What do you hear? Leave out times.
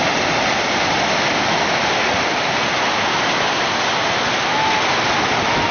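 Ocean surf: a steady roar of waves breaking on a sandy beach.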